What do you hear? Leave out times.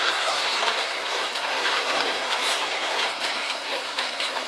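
Zato Blue Devil twin-shaft shear shredder crunching scrap steel, a steady clatter of clanks and knocks from metal pieces.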